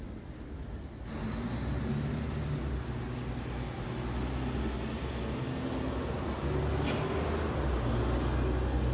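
Scania R tractor unit's diesel engine idling, a steady low hum with a hiss above it that gets louder about one and a half seconds in.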